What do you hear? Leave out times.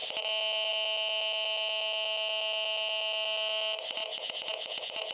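Audio output of an HF 35C RF meter turning a cell phone's radio emissions into sound: a loud, high-pitched whining buzz that breaks into fast, irregular rat-tat clicking.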